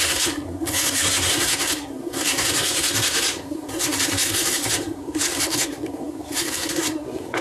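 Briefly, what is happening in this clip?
Peeled apples being grated on a stainless steel box grater.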